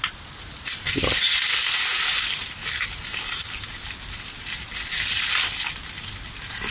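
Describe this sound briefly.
Plastic bubble-wrap packaging being torn open and unwrapped by hand.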